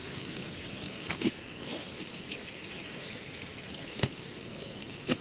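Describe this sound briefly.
Steady high insect shrilling, with rustling and a few sharp crackles as a cast net is handled and dragged over dry leaf litter and fallen palm fronds.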